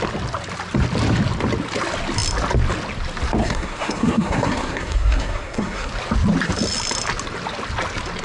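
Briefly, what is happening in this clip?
Small water sounds against a plastic fishing kayak's hull.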